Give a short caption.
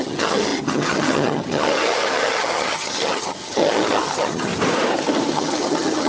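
Wind rushing over the camera microphone, mixed with skis scraping and hissing over hard, wind-packed snow during a fast downhill descent. The rushing swells and dips with the turns.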